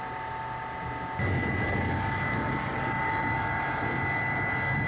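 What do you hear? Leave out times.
Ramen noodle-making machinery running: a steady mechanical hum with a few high, steady whining tones.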